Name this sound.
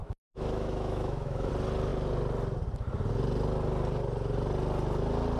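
motorcycle engine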